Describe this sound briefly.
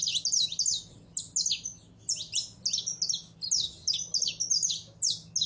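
Saffron finch singing: a long, fast, nearly continuous run of high chirping notes.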